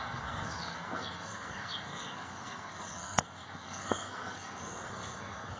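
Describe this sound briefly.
Many small birds chirping over and over, short quick notes, above a steady rushing background noise.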